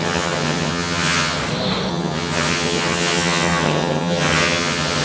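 A broom brushing across a large sheet of paper on the floor in long, repeated swishes that swell and fade every second or two.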